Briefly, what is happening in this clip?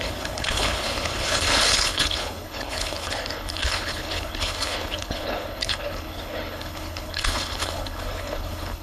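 Hand pruning shears snipping through grapevine canes.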